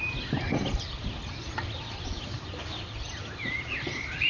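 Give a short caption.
Small birds chirping and twittering throughout, with scattered sharp clicks and scrapes from a knife and spatula working butter in a stainless steel pot.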